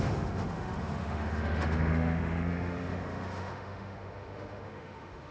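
Semi-truck's diesel engine and tyres passing close and then pulling away down the highway, a low engine drone that fades steadily.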